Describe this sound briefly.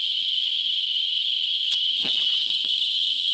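A chorus of insects in the trees makes a steady, high-pitched, unbroken drone.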